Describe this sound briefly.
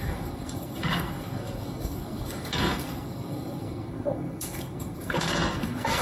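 A cooking utensil knocking and scraping in a kadhai while ghee and gram flour are stirred for roasting.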